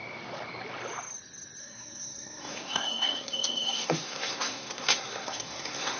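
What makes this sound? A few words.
crickets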